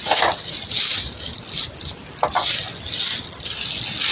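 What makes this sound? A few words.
plastic bag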